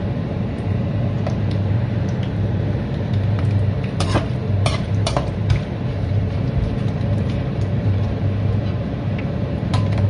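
A slotted turner knocking and scraping against a frying pan as pork-skin pieces are stirred in hot oil during their first fry for chicharon, with a few sharp clinks near the middle and one more near the end. A steady low hum runs underneath.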